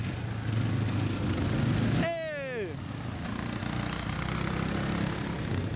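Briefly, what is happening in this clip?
Small vehicle engines running close by.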